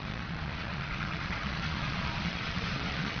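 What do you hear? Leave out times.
Double-headed Victorian Railways R class steam locomotives working hard as they approach, their exhaust a steady rushing roar over a low rumble.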